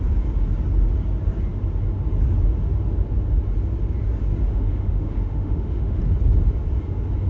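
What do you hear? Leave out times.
Steady low rumble of road and engine noise heard inside the cabin of a car driving along a highway.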